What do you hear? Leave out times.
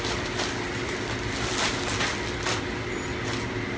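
A plastic garment bag being torn open and crinkled by hand.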